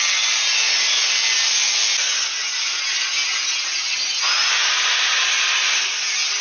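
Angle grinder's cutting disc slicing through a metal bicycle frame tube: a steady grinding hiss that shifts in tone a couple of times and stops abruptly just before the end.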